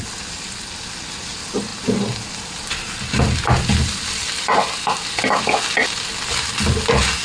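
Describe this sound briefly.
Diced chicken and onion sizzling in a frying pan, a steady hiss.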